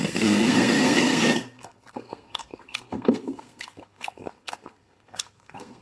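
A loud slurp lasting about a second and a half as marrow is sucked out of a braised beef bone, followed by chewing with scattered wet mouth clicks.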